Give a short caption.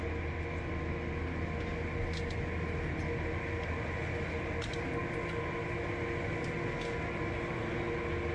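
Gondola lift station machinery running with a steady hum made of several constant tones, around the Leitner bullwheel and moving cabins. Short sharp clacks now and then from ski boots and skis on the metal floor grating.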